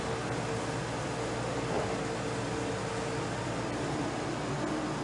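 Hollymatic 3000 mixer grinder running under load, its motor and auger feeding meat out through the grinder plate: a loud, steady mechanical hum with a constant whine.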